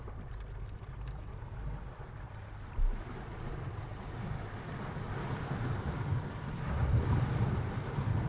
Altea, Alicante, España - Ventana del Bunker
Grabación metiendo los micros dentro de la tronera del bunker. El acceso al búnker está imposible por estar colmatado
Altea, Alicante, Spain, 29 April 2015, 13:00